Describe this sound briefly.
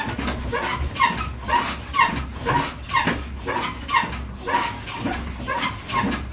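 Elliptical trainer squeaking with each stride.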